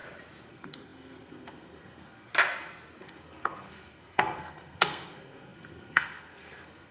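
Dough being rolled out on a round stone rolling board: a rolling pin knocking and clacking against the board, several sharp knocks with short ringing tails at uneven intervals, the loudest about two and a half and five seconds in, with soft rubbing between.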